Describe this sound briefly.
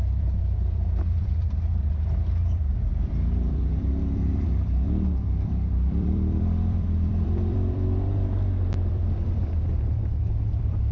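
Side-by-side UTV driving along a rough gravel trail, heard from inside the open cab: a steady, loud low rumble of engine and drivetrain.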